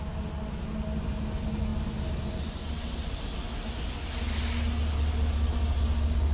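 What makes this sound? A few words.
diesel locomotive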